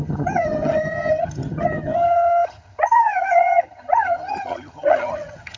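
Several harnessed sled huskies howling and whining in a string of long, wavering calls, some overlapping, the way a sled team sounds while it waits to be let go.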